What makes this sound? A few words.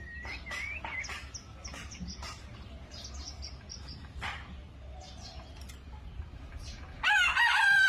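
rooster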